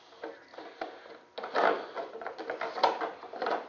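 Model airplane parts being handled and test-fitted by hand: a run of light clicks, taps and rustles that starts about one and a half seconds in.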